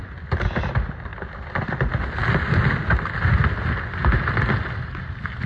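Burning Jeffrey pine crackling and popping hard, with sharp cracks of wood as the trunk splits and its upper part falls; loudest a little after four seconds in.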